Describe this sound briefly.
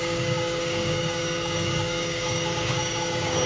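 Homemade 4-axis CNC router running.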